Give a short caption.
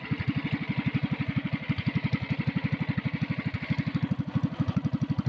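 Yamamoto 420 single-cylinder petrol longtail engine, freshly rebored with a 0.50 oversize piston, running steadily at a fast, even beat.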